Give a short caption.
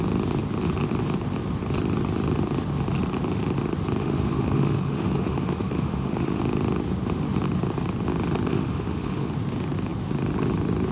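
A domestic cat purring steadily, with gentle swells, as it lies on its back being stroked on the belly, a sign of a relaxed, content cat.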